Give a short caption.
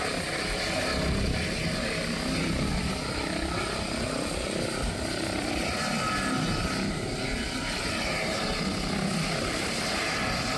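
Helicopter with a shrouded fenestron tail rotor running at close range as it hovers low and settles onto its skids: a steady rotor and turbine noise.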